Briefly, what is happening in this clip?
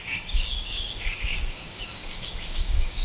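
Several songbirds sing overlapping phrases in a marshland dusk chorus.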